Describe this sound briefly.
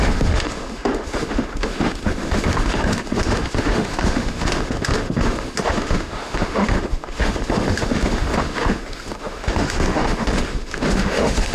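Mountain bike descending rough rocky singletrack: a continuous, irregular clatter and rattle of tyres, suspension and frame over rocks, with a low rumble underneath.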